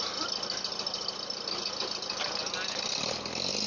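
Off-road vehicle's engine running in the mud, revving up near the end, its pitch rising and then holding higher.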